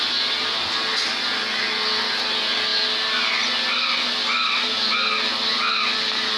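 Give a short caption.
A steady low mechanical hum under a faint hiss.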